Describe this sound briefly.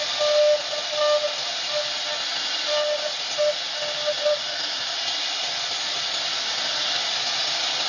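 CNC router spindle running as its carving bit cuts a relief pattern into a wood panel: a steady high hiss, with a pitched tone that comes and goes in short stretches as the bit works through the wood.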